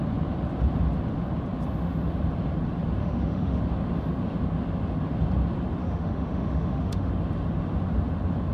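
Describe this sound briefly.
Car driving at highway speed, heard from inside the cabin.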